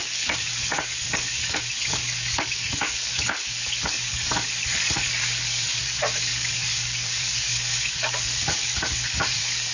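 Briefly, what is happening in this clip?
Chef's knife chopping carrots on a wooden cutting board in quick runs of sharp knocks.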